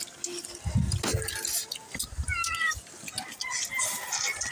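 A cat meows once, briefly, about two and a half seconds in, among faint sharp clicks and cracks of boiled crab shells being broken apart by hand.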